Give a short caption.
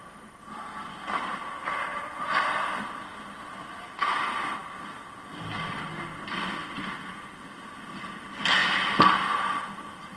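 Ice hockey game sounds in a rink: skates scraping and carving the ice in intermittent rushes.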